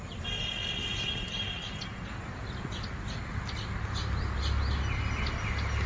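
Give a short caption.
Outdoor ambience.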